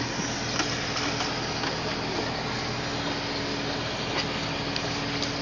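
Boat engine running steadily with an even hum, over a haze of wind and water noise, with a few light knocks.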